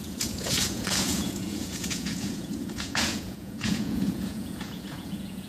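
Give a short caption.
A large rock thrown down a steep, stony slope, knocking and clattering in scattered, irregular impacts as it tumbles and bounces down until it stops.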